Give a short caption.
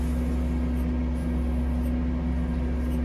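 Aircraft pushback tug's engine running steadily as it moves the airliner by a towbar on its nose gear.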